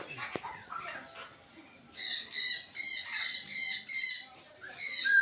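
White cockatoos screeching: a run of harsh, rasping calls, about two a second, beginning about two seconds in.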